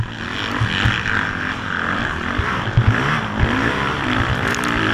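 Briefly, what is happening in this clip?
Motorcycle engine revving up and down repeatedly, heard from an onboard camera, with constant wind buffeting and knocks from the ride.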